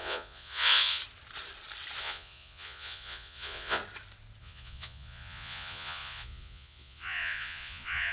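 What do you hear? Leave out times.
Irregular rustling and tearing noises.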